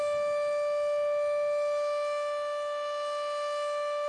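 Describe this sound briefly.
Sentry 14V outdoor warning siren sounding a steady tone during its monthly test, held at one pitch with only slight slow swells in loudness.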